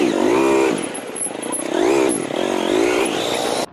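Motorcycle engine revved up and down several times, very loud, starting and stopping abruptly.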